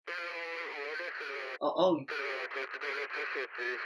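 A caller's voice on the other end of a phone call, thin and band-limited like a voice heard through a phone or radio, talking in two stretches with no words the recogniser could make out. Between them a boy says "oh, oh" once.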